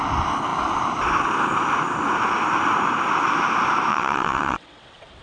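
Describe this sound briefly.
A stream running over stones.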